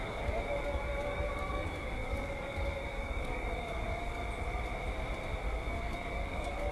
Broads Rd, Lusaka, Zambia - Lusaka evening prayers...
call for evening prayers from Lusaka Mosques....
Lusaka Province, Zambia, 18 June 2018